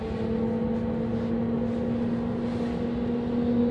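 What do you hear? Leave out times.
Electric S-Bahn commuter train pulling away, heard from inside the carriage.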